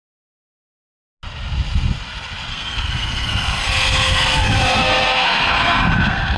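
Silence for about the first second and a half, then the high whine of an Arrma Limitless RC car's electric motor and drivetrain, several tones falling in pitch as the car slows after a top-speed run, with tyre noise on asphalt growing louder as it nears.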